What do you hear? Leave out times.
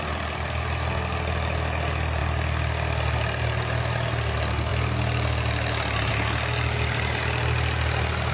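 Farm tractor's diesel engine running steadily as the tractor pulls a disc harrow through ploughed soil.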